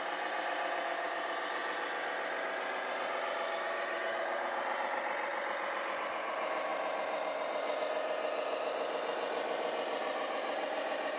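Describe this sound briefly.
Radio-controlled scale construction machines running: a steady engine-like hum, with rattling.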